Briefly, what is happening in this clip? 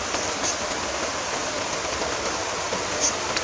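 Shallow rocky river flowing, a steady wash of running water.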